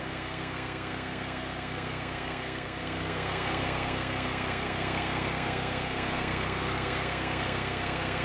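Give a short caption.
Briggs & Stratton portable generator engine running at a steady speed, its exhaust through an added car muffler.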